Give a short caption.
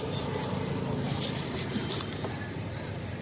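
Long knife slicing a spotted scat into steaks on a wooden chopping block: scraping strokes through flesh and bone, with a few sharp knocks as the blade hits the block.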